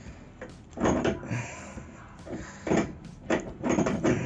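A wrench working on a threaded galvanized pipe fitting clamped in a bench vise as it is tightened: a handful of short metallic knocks and scrapes, irregularly spaced, starting about a second in.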